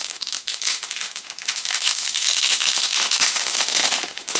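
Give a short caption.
Clear plastic film wrapping crinkling and crackling as it is pulled off a round patch by hand: a continuous run of sharp, dense crackles.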